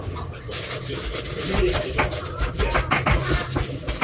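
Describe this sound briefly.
Kitchen knife chopping cooked chicken meat on a bamboo cutting board.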